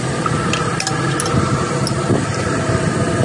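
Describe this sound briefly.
A few sharp metallic clicks and clinks as parts are handled inside an open tractor gearbox housing, over a steady mechanical hum.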